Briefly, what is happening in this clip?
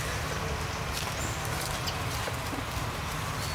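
Outdoor ambience.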